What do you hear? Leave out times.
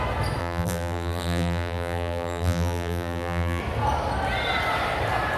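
Busy gymnasium during volleyball play: scattered ball hits and bounces on the hardwood floor and voices calling out, echoing in the large hall over a steady low rumble.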